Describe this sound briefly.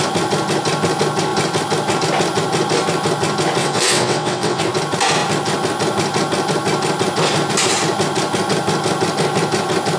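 CNY E900 computerized embroidery machine stitching a design, its needle running in a rapid, even rhythm.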